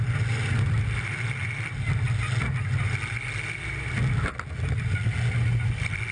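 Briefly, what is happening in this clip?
Demolition derby car's engine running loud through short open exhaust stacks poking up through the hood, surging and easing off again and again with the throttle.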